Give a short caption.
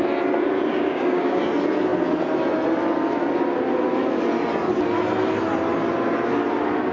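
Several racing superbike engines running at full race pace, overlapping, their pitch repeatedly rising and falling as the riders accelerate, shift gears and brake past the trackside microphones.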